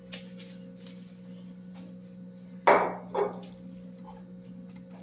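Two sharp knocks about three seconds in, cookware such as a utensil or lid striking a cooking pot, with a few faint clicks earlier, over a steady low hum.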